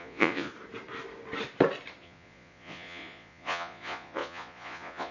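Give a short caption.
Cardboard gift box being opened and its contents handled.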